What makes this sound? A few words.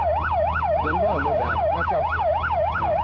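siren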